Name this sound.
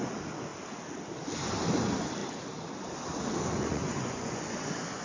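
waves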